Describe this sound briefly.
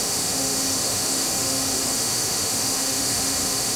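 Steady, loud hum and air rush of industrial machinery running under power, with a low tone that wavers on and off.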